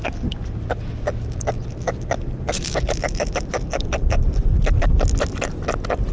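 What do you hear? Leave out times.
Spinning reel clicking in a fast, even run of ticks while a hooked jack is played on the line.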